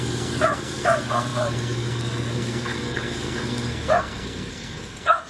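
A steady motor hum, with a quick run of four short, high animal calls about a second in and single calls near the end.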